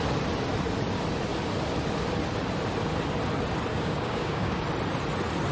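Small waterfall cascading over rocks into a river: a steady, even splashing of falling water.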